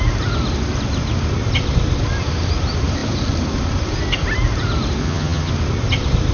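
Wetland birds calling: short, repeated chirps about once a second, over a steady low rumble.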